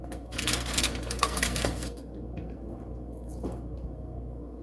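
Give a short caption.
Aluminium foil on a baking sheet crinkling as raw fish fillets are laid onto it and handled, in two spells of crackly rustling.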